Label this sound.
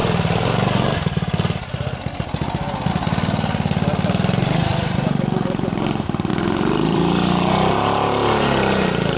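motorcycle engine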